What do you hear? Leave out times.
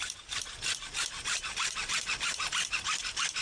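Hand saw cutting through a length of PVC pipe, a steady run of quick back-and-forth scraping strokes.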